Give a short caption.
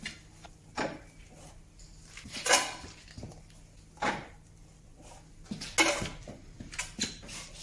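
Irregular sharp knocks and clatter from working a metal briquette press and handling the wet, pressed sawdust blocks.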